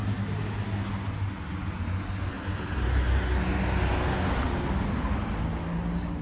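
A car driving past on a street, its engine and tyre noise swelling to a peak about three to four seconds in and then fading, over a low steady engine hum.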